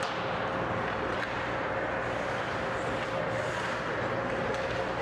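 Ice hockey rink sound during play: a steady noisy wash of skates and arena with a faint constant tone through it, broken by a few sharp clacks of sticks and puck on the ice.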